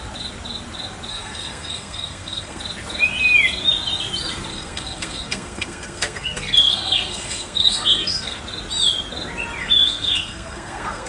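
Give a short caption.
Birds chirping and calling: many short, high chirps over a steady, rapidly pulsing high trill.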